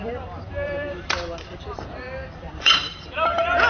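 A single sharp ping of a metal baseball bat striking a pitched ball, about three seconds in, with spectators' voices rising right after.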